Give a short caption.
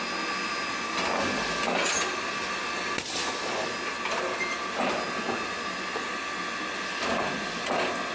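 Canadian National 0-6-0 steam locomotive No. 7470 standing at idle.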